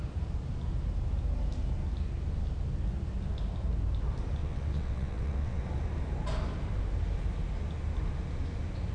inner yard window, Piazza Cornelia Romana, Trieste, Italy - machine, church bells, spoken words